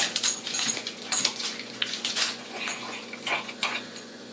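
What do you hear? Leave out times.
A pug eating its dinner fast.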